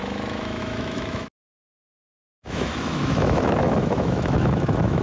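Suzuki KingQuad 750 ATV's single-cylinder engine running while being ridden. The sound drops out to complete silence for about a second, then returns louder and rougher.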